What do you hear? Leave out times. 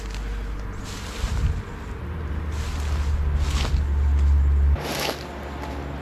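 A deep rumble like wind buffeting the microphone.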